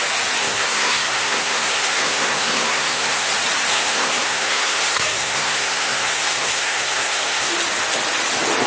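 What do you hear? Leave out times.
Steady rain falling on dense foliage, an even hiss throughout.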